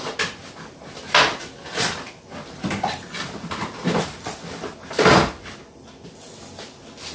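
Kitchen handling sounds: a scatter of knocks and clatters as things are moved about on a countertop. The loudest is a single sharp knock about five seconds in.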